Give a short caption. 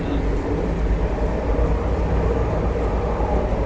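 Cabin interior of an MTR Tuen Ma Line China-built electric train running between stations: a steady rumble of wheels on rail with a low hum.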